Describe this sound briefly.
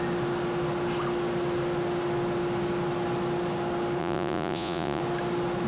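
Steady machine hum with one constant mid-pitched tone from a CNC router's motors and drives while the Z axis lowers the bit onto its touch plate.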